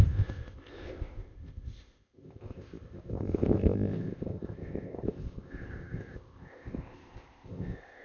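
Wind buffeting the microphone in uneven gusts, swelling about three and a half seconds in and again near the end. Faint short high tones come several times in the second half.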